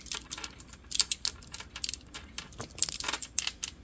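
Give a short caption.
A long strand of large beads clicking and clacking against one another as it is gathered up and handled, in quick irregular clicks.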